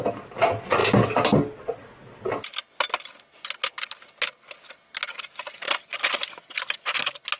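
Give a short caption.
Light metal clinking, tapping and scraping as a thin bent metal bracket is handled against a desk lamp's steel shade, in quick irregular clicks.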